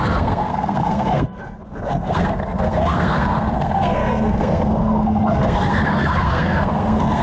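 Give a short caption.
Hobbywing SCT 3600kv brushless motor and geared driveline of a 1:8 scale electric R/C buggy whining up and down in pitch as the throttle is worked, over a steady rumble of tyres on the dirt track, heard from a camera mounted on the chassis.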